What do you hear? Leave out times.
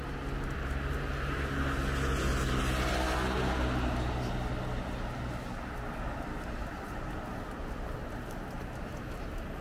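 Road traffic: two motor vehicles drive past.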